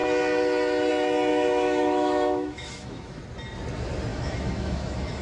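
Diesel freight locomotive's multi-chime air horn sounding one loud, steady chord that cuts off about two and a half seconds in, which the uploader guesses is a fouled Leslie RS-5T. The train's rumble carries on after the horn stops.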